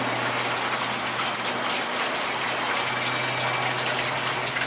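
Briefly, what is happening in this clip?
Twin-engine turboprop transport plane flying past: a steady rushing noise of engines and propellers, with a low propeller drone that steps up and down in pitch.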